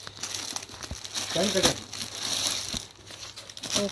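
Clear plastic packaging crinkling and rustling as a packed saree is handled and opened.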